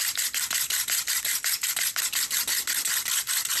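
A stirrer scraping quickly round a plastic cup of thick acrylic pouring paint mixed with Floetrol, about nine strokes a second.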